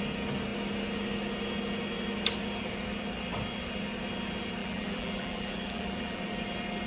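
Steady machine hum with a few held tones, broken once by a single sharp click about two seconds in.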